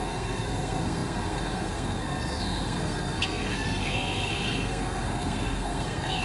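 Steady low rumble of outdoor background noise, with a few thin, high bird chirps and a short falling whistle in the middle and again near the end.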